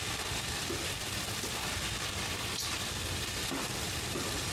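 Vegetable fried rice sizzling steadily in a frying pan while a spatula stirs and tosses it, with a few light clicks and scrapes of the spatula against the pan.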